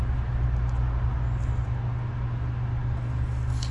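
A steady low hum runs throughout, with faint crinkling of masking tape being handled near the end.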